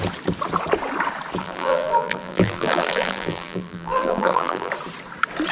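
Double-bladed kayak paddle dipping and pulling through calm lake water: a swishing splash about every three seconds, with a few light clicks between strokes.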